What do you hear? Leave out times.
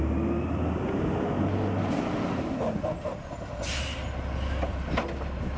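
Automated side-loader garbage trucks picking up carts: the diesel engine revs up and down repeatedly as the hydraulic arm lifts and dumps them, with a whining glide and several sharp bangs and hisses.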